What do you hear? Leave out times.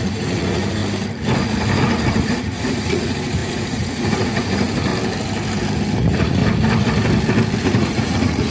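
Small engine on a walk-behind concrete surface machine, running loudly and steadily as it is worked across a concrete roof.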